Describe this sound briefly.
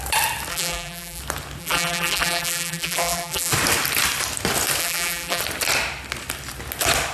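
Hands kneading and squishing a large mass of mixed slimes, including bead-filled floam, making irregular wet pops, squelches and crackles.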